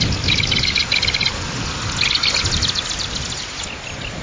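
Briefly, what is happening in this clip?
Marsh grassbird singing.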